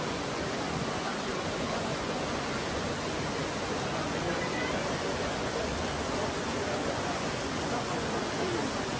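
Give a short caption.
Floodwater from a flash flood rushing through streets: a steady, unbroken rush of churning muddy water, with faint voices underneath.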